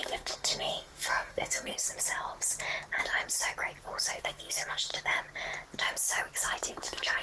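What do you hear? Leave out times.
A woman whispering close into a microphone, in short phrases with brief pauses between them.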